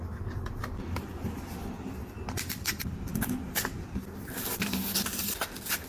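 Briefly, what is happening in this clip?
Sticky, stretchy jelly squishy bear toys being squeezed and pulled by hand: irregular sharp clicks and crackles as the tacky jelly peels off the fingers and off itself, some in quick clusters.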